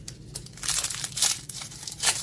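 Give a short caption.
A Magic: The Gathering booster pack's foil wrapper being torn open and crinkled.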